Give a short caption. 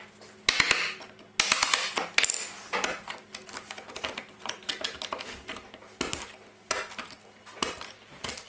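Screwdriver tip scraping and prying rotten wood out of a crack in an ash slab: a fast, irregular run of scratches and clicks, with crumbs of decayed wood dropping onto the board.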